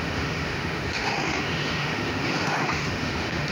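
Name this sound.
scissors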